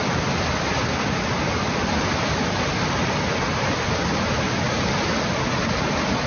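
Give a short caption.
Steady rushing of a waterfall: an even, unbroken wash of falling water.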